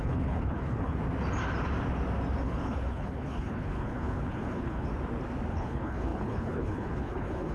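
Steady low rumble of outdoor city ambience, likely distant traffic, with a few faint high chirps, probably birds. A brief brighter sound comes about one and a half seconds in.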